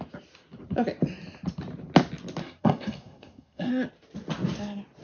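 Irregular clicks, taps and rustles of craft supplies being handled and put away on a tabletop.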